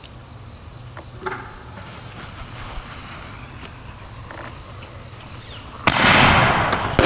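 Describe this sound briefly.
Consumer firework mortar shell.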